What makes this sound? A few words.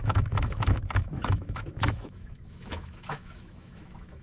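fish flapping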